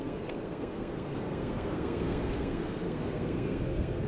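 Rough surf breaking on the beach, a steady low wash of noise with wind buffeting the microphone.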